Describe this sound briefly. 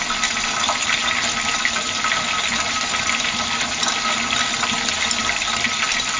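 Chicken wings deep-frying in hot oil: a steady sizzle with small scattered crackles.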